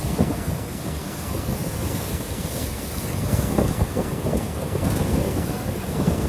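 Wind buffeting the microphone on a moving boat, in irregular gusts, over the rush of water.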